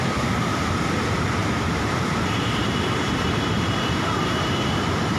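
Steady rushing of the Swat River in flood, a fast torrent running at full spate.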